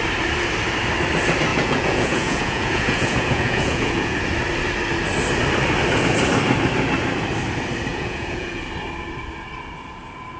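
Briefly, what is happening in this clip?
Freight train of covered hopper wagons, a dolime train, passing close by. Its wheels rumble on the rails with a squealing ring.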